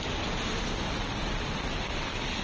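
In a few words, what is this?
rain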